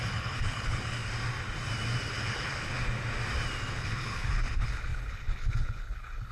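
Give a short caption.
Skis sliding and scraping over firm groomed snow, with wind buffeting the microphone.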